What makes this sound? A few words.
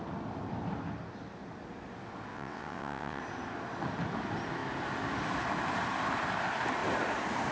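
emergency vehicle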